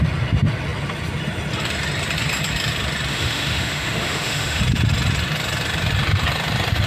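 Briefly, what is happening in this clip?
Diesel engine of a long-reach Kobelco excavator running as it digs, heard from a distance.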